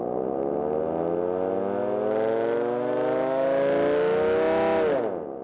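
Dual-tone air raid siren driven by a three-phase motor fed from a single-to-three-phase inverter, winding up into a steadily rising wail for about five seconds. It then drops sharply in pitch and settles to a lower steady tone. It is running at only half power.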